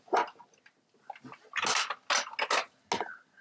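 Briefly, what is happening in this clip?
Small plastic toy figures and vehicles handled and knocked together and against a hard surface.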